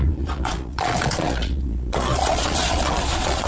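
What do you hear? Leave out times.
Packaging being handled: a few small knocks and clicks as things are put down and picked up.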